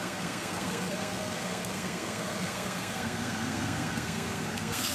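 Takoyaki batter sizzling on a hot griddle, a steady hiss over a low, even hum, with the hiss growing brighter near the end.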